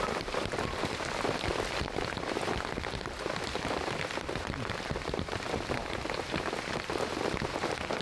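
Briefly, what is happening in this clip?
Heavy rain falling steadily: a continuous hiss thick with sharp, close drop hits.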